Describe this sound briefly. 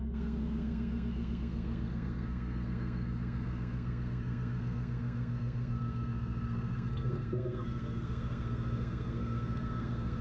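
The 2003 Ford Lightning's supercharged 5.4-litre V8 idling steadily.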